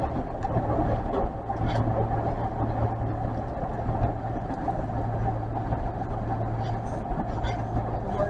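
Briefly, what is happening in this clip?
Osaka Metro 400 series subway train running at speed through a tunnel, heard from inside the front car: a steady running rumble and hum with faint clicks here and there.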